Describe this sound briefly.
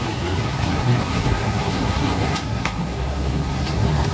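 Road traffic of passing diesel dump trucks and motorbikes, a steady engine rumble.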